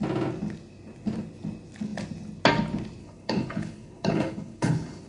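Wooden spatula stirring instant noodles in broth in a pan: faint, irregular scrapes and light knocks, about one or two a second.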